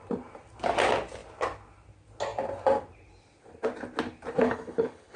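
Plastic salad spinner being handled: its lid and inner basket knock and clatter in a string of short, irregular bangs as it is opened and the basket of washed lettuce is lifted out of the bowl.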